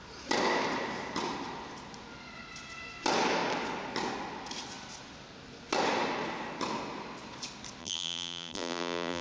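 Tennis racket striking the ball on serves, four loud cracks about two and a half seconds apart, each ringing out in the echo of a large indoor tennis hall, with smaller ball bounces between them.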